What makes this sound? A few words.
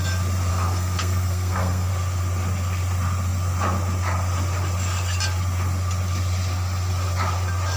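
metal tools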